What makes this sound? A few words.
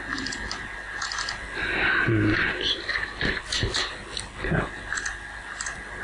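computer mouse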